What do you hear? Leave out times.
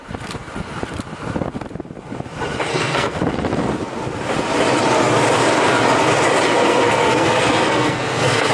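JR 211 series electric train approaching on the curve and passing close by.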